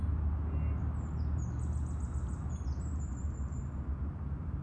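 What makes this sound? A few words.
bird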